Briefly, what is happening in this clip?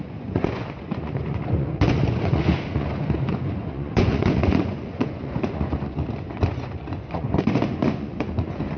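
A fireworks display going off in a dense barrage.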